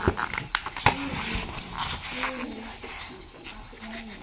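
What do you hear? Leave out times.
Cardboard box and foam packaging of an electric toothbrush being handled and slid open, with rustling, scraping and sharp clicks.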